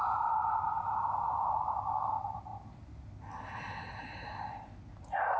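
A woman breathing audibly in time with a slow spine roll: a long breath out, a quieter breath in about two and a half seconds in, then another breath out starting sharply just before the end.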